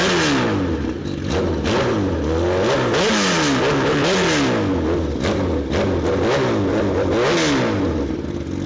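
Sport motorcycle engine with a takeyari-style exhaust, revved in quick rhythmic throttle blips so the pitch rises and falls about once a second, then settling to a steady idle about eight and a half seconds in.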